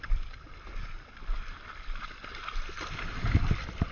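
Shallow lake water sloshing and splashing around someone wading through it, with a low rumble underneath. The splashing gets louder and busier near the end.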